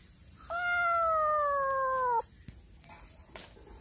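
Black kitten giving one long, loud meow that slides slowly down in pitch and breaks off sharply, starting about half a second in and lasting nearly two seconds.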